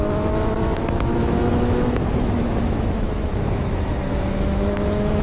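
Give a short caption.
Kawasaki Z900's inline-four engine and exhaust heard from the rider's seat, revving up hard under acceleration and falling away as the rider rolls off, several times over, with a couple of brief breaks in the note as it shifts. Steady wind rush sits underneath.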